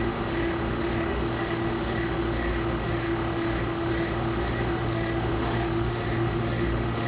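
Endovenous laser console sounding its emission tone while the laser fires: short high beeps repeating steadily about twice a second, over a steady low hum.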